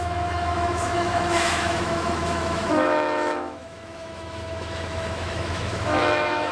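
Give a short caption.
CSX freight train's diesel locomotive horn sounding long, long, short, long, the grade-crossing signal, over the heavy rumble of the diesel engines. After the last blast the loaded cars roll past with a steady rumble and clicking of wheels over the rail joints.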